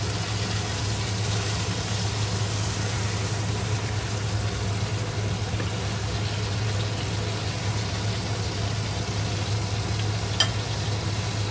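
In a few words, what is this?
frying steak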